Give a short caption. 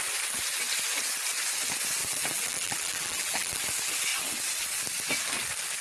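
Beef chunks and onions sizzling steadily in hot oil in a kazan, stirred now and then with a metal skimmer.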